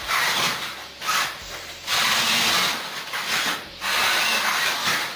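Drive motors and gearbox of an inflatable remote-control R2-D2 toy whirring in several bursts of about a second each, with short pauses between, as it is steered across the floor.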